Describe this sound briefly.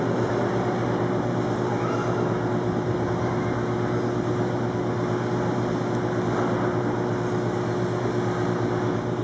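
Steady mechanical drone with a low, constant hum running under it, unchanging throughout.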